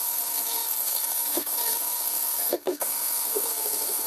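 Right-angle air grinder with a small abrasive disc running at speed against a steel exhaust tip, a steady hiss with a faint whine, stripping off the worn chrome. It cuts out for a moment a little over two and a half seconds in, then runs on.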